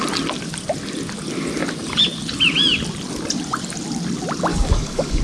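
Water trickling and splashing, with a few short, faint bird chirps about one and a half to two and a half seconds in.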